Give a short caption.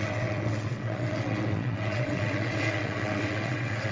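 Dayton 4YG31 horizontal metal-cutting band saw (1.5 hp motor) running steadily, its band blade cutting into a metal tube held in the vise.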